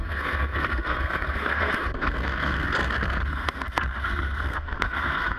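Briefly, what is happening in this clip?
Cross-country ski gliding and scraping over groomed snow, heard from a camera fixed to the ski: a steady loud rushing hiss with a low rumble and frequent short knocks as the skis strike and push off.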